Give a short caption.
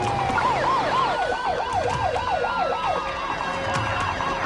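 Police car sirens. One starts with a slow wail falling in pitch.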